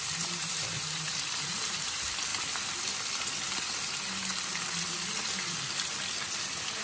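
Pork cubes, onions and garlic sizzling steadily in a hot frying pan as thick tomato sauce is squeezed in from a pouch.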